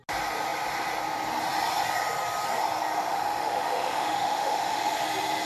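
Handheld hair dryer blowing steadily, a loud even rush of air with a faint motor whine. It starts suddenly just after the beginning.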